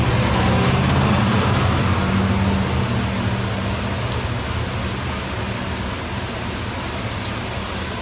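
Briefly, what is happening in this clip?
A motor vehicle passing by.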